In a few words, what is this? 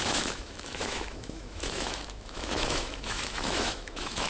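footsteps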